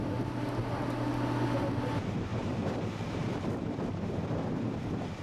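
A ferry's engines and ventilation humming steadily, with a few held tones and wind buffeting the microphone on the open deck. A little over one and a half seconds in, the tones drop away, leaving wind noise over a low rumble.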